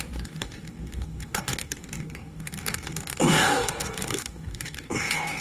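Plastic action figures being handled and moved on a wooden tabletop: scattered light clicks and taps, with a louder bump about three seconds in.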